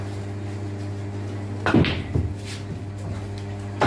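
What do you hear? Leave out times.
Pool balls clacking together during a shot.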